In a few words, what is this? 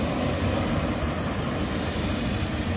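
train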